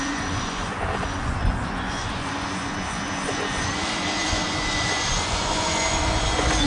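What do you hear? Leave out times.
Multiplex AcroMaster Pro RC model plane's electric motor and propeller whining steadily in flight.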